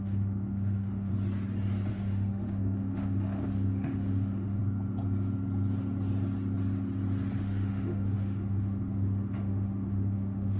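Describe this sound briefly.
Steady low machinery hum of a meat-processing room, with faint scrapes and ticks of a knife cutting the meat off reindeer rib bones.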